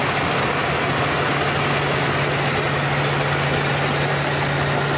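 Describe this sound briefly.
Caterpillar D9T bulldozer's diesel engine working steadily under load as the dozer pushes soil, a continuous low drone over a rough noise haze.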